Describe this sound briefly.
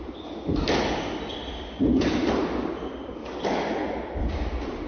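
Squash rally.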